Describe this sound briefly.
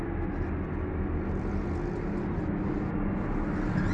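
Street traffic noise.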